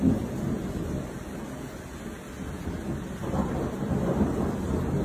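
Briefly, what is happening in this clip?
Rolling thunder rumbling low.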